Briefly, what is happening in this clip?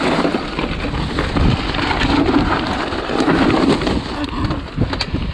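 Mountain bike descending a trail, heard from a GoPro on the rider: wind rushing over the microphone and tyres rumbling over dirt and rocks, with frequent knocks and rattles from the bike.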